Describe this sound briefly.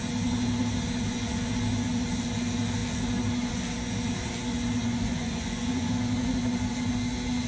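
Small pen-style rotary tool with a sanding drum running at high speed, grinding down a repaired chip on a revolver grip panel. A steady whine whose pitch wavers slightly as the drum bears on the work.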